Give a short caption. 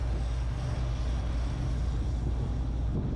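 Fishing boat's engine running steadily at trolling speed, a constant low hum under the rushing wash of the wake.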